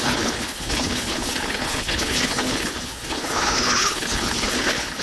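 Mountain bike ridden down a trail, heard from a chest-mounted action camera: a steady rush of tyre noise, wind on the microphone and rattling from the bike, over a steady low hum.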